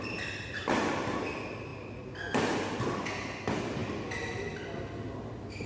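Badminton rackets striking a shuttlecock in a doubles rally: five sharp hits, one every second or two, echoing in a large metal-walled hall.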